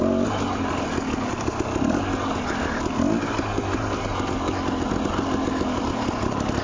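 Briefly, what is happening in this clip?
Husqvarna dirt bike engine running at trail speed on rocky single track, its revs rising and falling repeatedly with the throttle.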